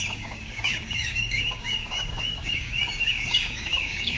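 A flock of domestic ducks quacking and chattering together, many short overlapping calls running on without a break.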